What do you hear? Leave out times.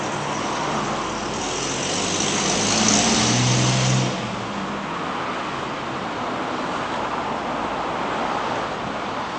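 City street traffic: cars passing steadily on a busy road. A louder vehicle.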